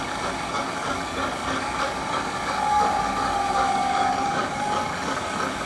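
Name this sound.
milling machine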